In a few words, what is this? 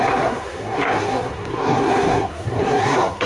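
drain hose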